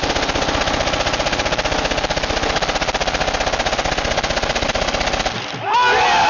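Celebratory automatic gunfire: one long, continuous burst of very rapid shots that cuts off suddenly about five and a half seconds in, and a crowd starts shouting and cheering right after.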